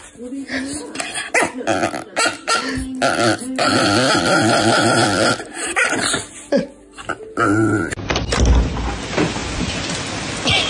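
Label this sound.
dog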